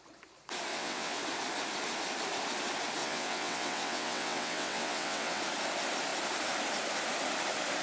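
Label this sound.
rushing water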